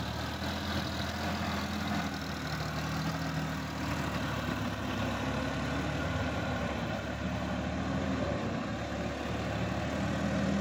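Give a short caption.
Sonalika DI-50 RX Supreme tractor's diesel engine running steadily under load as it pulls a tillage implement through flooded paddy mud. The engine note wavers slightly up and down.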